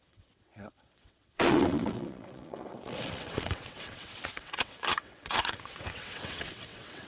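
A single rifle shot a little under one and a half seconds in, very loud, its report rolling away over several seconds. About three seconds later come a few sharp metallic clicks and rattles.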